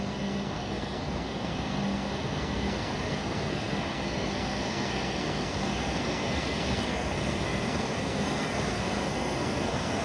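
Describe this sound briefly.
W7 series Shinkansen trainset departing, its running noise growing steadily louder as it picks up speed.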